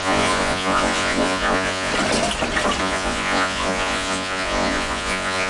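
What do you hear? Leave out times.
Hot peanut oil in a Masterbuilt Butterball electric turkey fryer sizzling and bubbling around a whole deep-fried chicken as it is lifted out, a steady hiss with scattered crackles and pops.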